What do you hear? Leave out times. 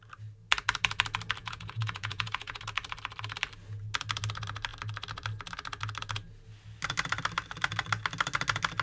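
Typing on a Durgod Taurus K320 mechanical keyboard with Cherry MX Brown switches, set on a desk mat: fast runs of keystrokes.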